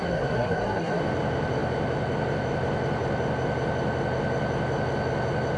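Freight train at close range: the tail of a covered-hopper grain train rolling away along the track, with a diesel locomotive standing close by. A steady high whine sits over the rumble.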